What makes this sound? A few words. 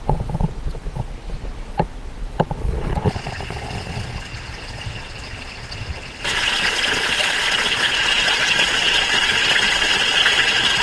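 stream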